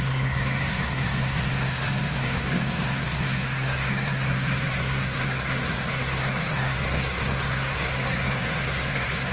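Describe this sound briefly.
John Deere tractor engine running hard under load at a steady pitch as it pulls a weight-transfer sled.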